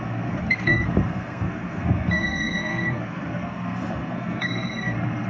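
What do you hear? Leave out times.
Multimeter continuity buzzer beeping in a steady high tone each time the test probes touch two points joined by a circuit-board track. There are several beeps.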